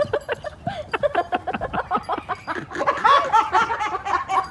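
Laughter in quick repeated bursts, growing louder about three seconds in.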